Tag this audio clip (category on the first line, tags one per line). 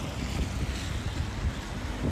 Sound effects > Vehicles
outside
vehicle
car
automobile